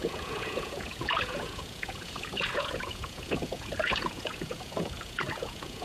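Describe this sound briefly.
Water lapping faintly against the hull of a small lug yawl sail-and-oar boat afloat.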